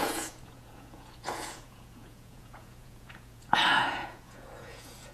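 Slurping instant noodles and broth from a bowl held to the mouth: three airy slurps, a short one at the start, a small one about one and a half seconds in, and the longest and loudest about four seconds in.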